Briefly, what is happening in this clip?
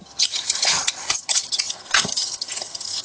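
Plastic clips of a disposable camera's case cracking and snapping as the case is pried apart: a string of sharp, irregular clicks and creaks of hard plastic.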